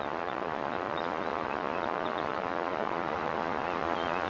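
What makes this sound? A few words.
wind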